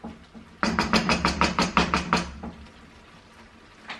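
Rapid run of about a dozen sharp knocks lasting about a second and a half, then one more knock near the end.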